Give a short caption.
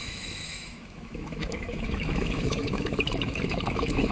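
Scuba regulator breathing heard underwater.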